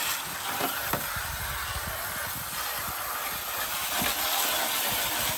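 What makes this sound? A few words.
garden hose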